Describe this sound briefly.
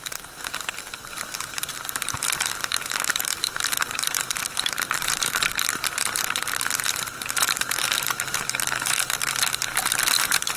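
Rain hitting the rider's camera and its microphone on a moving motorcycle: a dense crackle of drop impacts over a steady hiss of rain and wet road.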